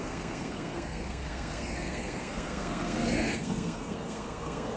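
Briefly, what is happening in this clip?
Heavy trucks and cars passing close by on a busy road, their engines and tyres making a steady traffic noise.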